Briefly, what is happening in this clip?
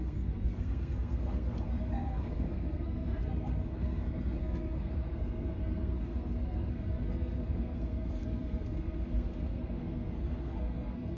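Cabin noise of a Boeing 737-800 taxiing after landing, heard from a window seat over the wing. A steady low rumble comes from the CFM56 engines at taxi power and the airframe rolling on the taxiway.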